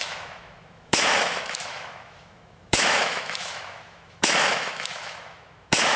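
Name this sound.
handgun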